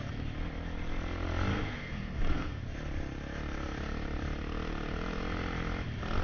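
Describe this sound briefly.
Quad (ATV) engine running under load as it is ridden along a rough dirt trail, its pitch rising and falling with the throttle in frequent swells.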